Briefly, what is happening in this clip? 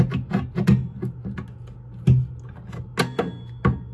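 Many irregular clicks and taps of a fold-out hex key working the reset screw of a Siemens manual fire alarm pull station, a reset that has to be screwed round rather than given one turn. A steady low hum runs underneath.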